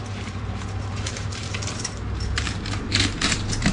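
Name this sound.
bangles and knife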